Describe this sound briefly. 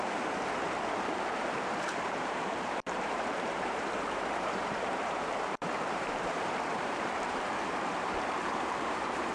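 Mountain stream rushing over and around rocks: a steady, even sound of flowing water.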